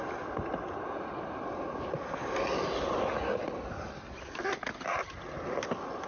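Skateboard wheels rolling over a concrete skatepark surface, a steady rolling noise broken by sharp clicks about once a second.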